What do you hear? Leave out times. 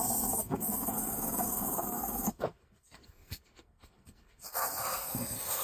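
A twisted-wire bottle brush scrubbed back and forth inside the rusty bore of a small screw jack's body, a rasping, scratchy rubbing that stops and starts several times.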